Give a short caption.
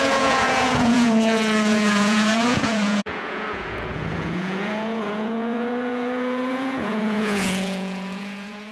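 Rally cars at full throttle on a gravel stage across several clips. An M-Sport Ford Rally1 car's engine climbs in pitch through repeated upshifts and drops away as it passes, and another pass follows. After a cut comes a dense crackling noise.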